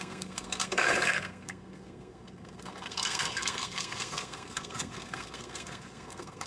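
Chocolate chips pattering and clicking into a measuring cup as they are poured from their plastic bag, with the bag crinkling.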